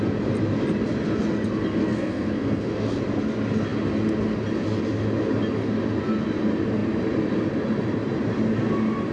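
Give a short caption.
Cars of a long CN mixed freight train (hoppers, tank cars, autoracks) rolling past: a loud, steady rumble of steel wheels on the rails.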